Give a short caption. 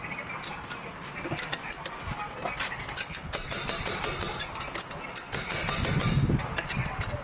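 A metal wrench clicking in quick runs as a brake caliper bolt is turned.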